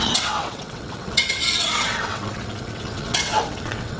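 A slotted spatula stirring through pilau rice in a large metal pot, scraping in a few separate strokes about one to two seconds apart, over a steady hiss of the rice's remaining cooking liquid simmering as it reduces.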